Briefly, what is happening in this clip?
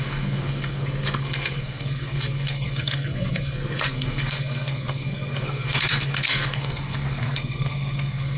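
Scattered small clicks and rattles of plastic wire connectors being unlatched with needle-nose pliers and pulled from a circuit breaker's secondary mounting bracket.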